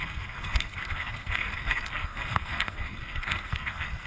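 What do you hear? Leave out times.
Mountain bike ridden fast along a dirt trail: tyres on dirt and the bike rattling over bumps, with wind buffeting the rider-mounted camera's microphone.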